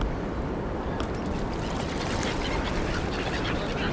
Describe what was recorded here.
Soundscape of a railway bridge and the river